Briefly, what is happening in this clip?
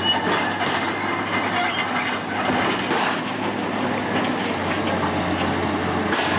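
Caterpillar hydraulic excavator working demolition debris: its diesel engine runs steadily while splintered wood and rubble crash and clatter as the bucket dumps into a trailer and scoops from the pile.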